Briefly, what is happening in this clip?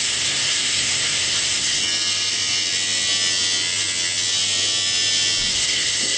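Electric tattoo machine buzzing steadily while shading skin.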